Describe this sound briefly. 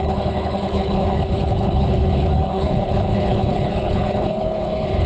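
DJI Phantom quadcopter's motors and propellers running with a steady, multi-toned hum, heard from the aircraft itself, the pitch shifting slightly as the motors adjust speed. Wind buffets the microphone with an uneven low rumble.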